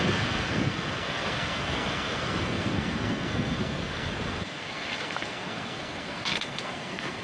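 Wind blowing through the trees, a steady rushing hiss that starts abruptly and eases a little about four and a half seconds in. A few sharp clicks come near the end.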